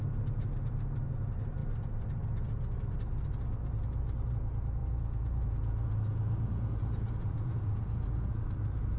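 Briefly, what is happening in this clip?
Semi truck's diesel engine running, heard from inside the cab as a steady low drone, while the truck hauls a load of corn.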